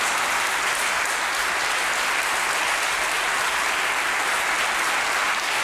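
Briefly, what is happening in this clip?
Audience applauding steadily, a long, even stretch of clapping from a full room.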